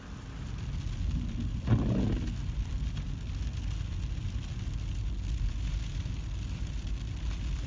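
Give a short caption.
A car driving on a wet road, heard from inside the cabin: a steady low engine and tyre rumble.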